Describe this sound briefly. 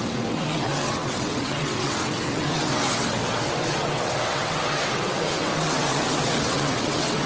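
Winged pavement sprint cars racing on an oval, their V8 engines' pitch falling and rising over and over as they lift into the turns and accelerate out. The sound swells louder several times as cars pass close.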